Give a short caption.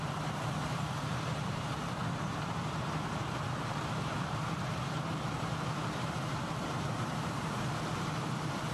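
CLAAS Mega Dominator 204 combine harvester running steadily while cutting and threshing winter barley: a steady low engine drone under an even mechanical rush.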